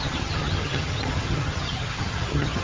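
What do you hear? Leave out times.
Outdoor rural ambience: faint bird chirps over a low rumble.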